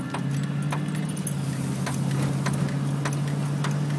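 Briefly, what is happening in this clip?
Car engine and road noise heard from inside the cabin while driving.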